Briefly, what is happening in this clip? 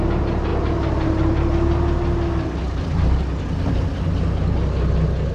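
An engine idling steadily.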